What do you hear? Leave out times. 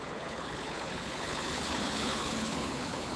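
Road traffic at a roundabout: a steady wash of tyre and engine noise.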